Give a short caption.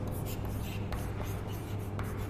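Chalk writing a word on a chalkboard: a scatter of short taps and scratches as the letters are formed.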